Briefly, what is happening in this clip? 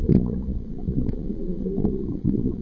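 Whale calls heard underwater: a run of low moans and wavering tones, some gliding up or down, over rumbling water noise. Scattered knocks.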